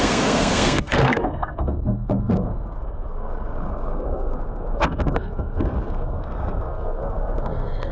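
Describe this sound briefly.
Loud, steady rushing of a waterfall.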